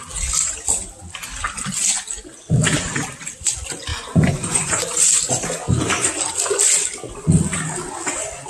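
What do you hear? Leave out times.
Water on an underground river splashing and dripping in quick, irregular splashes.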